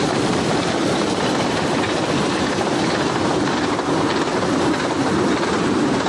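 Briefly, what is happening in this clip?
A cavalcade of several 15-inch-gauge steam locomotives coupled together, chuffing and blowing steam as they run past.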